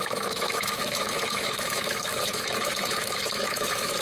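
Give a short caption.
Water draining in a steady, unbroken stream from the drain of a Keurig B140 commercial coffee maker's internal tank, splashing into a sink.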